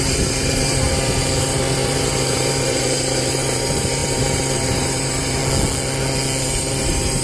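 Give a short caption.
Racing boat engines running steadily during a heat, a continuous even engine sound with no clear revving up or down.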